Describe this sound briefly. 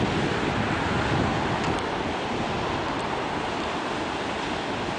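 Ocean surf breaking and washing onto the beach in a steady, dense rush, with wind buffeting the microphone.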